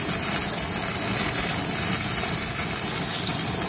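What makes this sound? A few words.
grilling food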